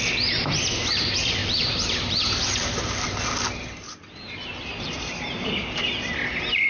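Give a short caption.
Small birds chirping in repeated bursts of rapid high notes.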